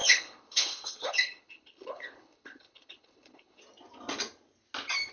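Pet parrots under covered cages calling: several short squeaky squawks and whistles, some sliding in pitch, with a sharp noisy burst about half a second in.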